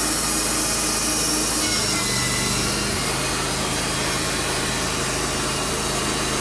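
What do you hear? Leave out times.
Portable bandsaw sawmill cutting a Douglas fir log, its band blade sawing steadily with the mill's engine running underneath.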